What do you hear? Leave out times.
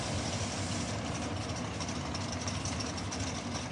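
Top Sportsman drag-race car engines.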